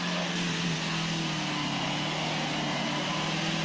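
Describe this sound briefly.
A 4x4 pickup's engine pulling hard at high revs as it churns up a muddy slope, its pitch dropping and climbing back several times as the tyres bog down and spin, over a steady rush of noise.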